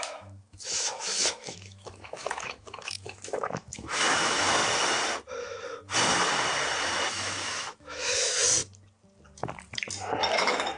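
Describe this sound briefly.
A man blowing on a hot whelk to cool it, close to the microphone.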